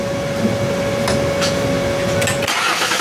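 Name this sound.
engine cranking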